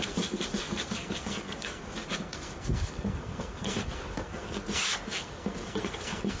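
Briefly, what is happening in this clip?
Hands kneading and shaping dough balls on a floured metal tray: soft rubbing, patting and light ticks of dough and fingers on the tray.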